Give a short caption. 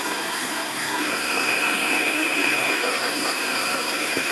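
Makita cordless drill's motor and gearbox whining steadily as it turns a hand-crank meat mincer with its load of meat almost all ground through.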